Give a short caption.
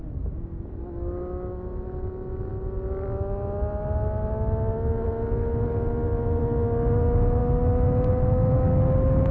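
Sport motorcycle engine pulling hard under throttle.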